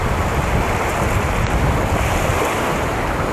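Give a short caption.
Wind buffeting the microphone: a steady rushing noise with an uneven low rumble.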